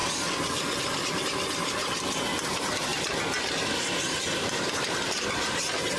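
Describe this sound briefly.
Steel spatula scraping and clattering against a wok as noodles are stir-fried, with the steady rumble of street traffic behind.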